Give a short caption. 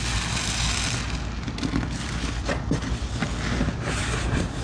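Sudsy cleaning paste of Murphy's Oil Soap, Pine-Sol, soaked Irish Spring soap and baking soda being squished by hand.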